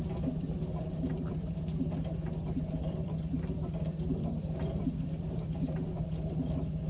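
McLaren steam traction engine running slowly out of gear, its piston and motion working: a soft, regular knocking and clicking from the valve gear and crank, over a steady low hum.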